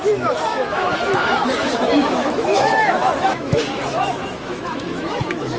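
Several voices shouting and calling over one another on a football pitch during open play, with a couple of short knocks partway through.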